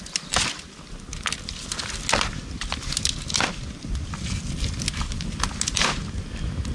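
Dry firewood snapping: about seven sharp cracks at irregular intervals, four of them much louder than the rest. A low rumble comes in underneath about halfway through.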